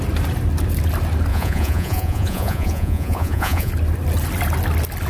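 Sea water washing against the breakwater rocks over a steady low rumble, with a few faint clicks.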